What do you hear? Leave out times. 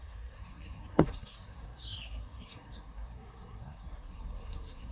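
Several wild birds singing and chirping in a busy, overlapping chorus over a steady low rumble.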